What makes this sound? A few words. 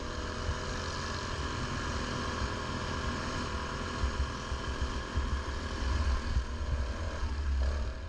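lawn mower engine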